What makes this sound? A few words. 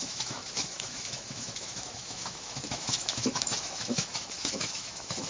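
horse hooves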